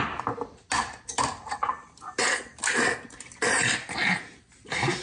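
People imitating the sound of an egg cracking with their mouths: a run of sharp clicks and pops, then short throaty, coughing noises.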